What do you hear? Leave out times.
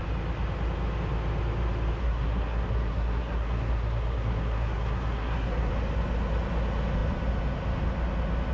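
The CAT C18 turbo diesel engine of a Caterpillar 988H wheel loader running steadily as the boom and bucket are worked down.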